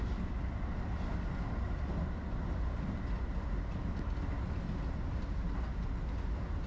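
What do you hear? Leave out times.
Keio Sagamihara Line electric commuter train running along the track, heard from inside the car: a steady low rumble with light clicks of the wheels over the rails.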